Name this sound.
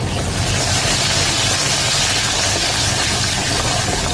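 frying oil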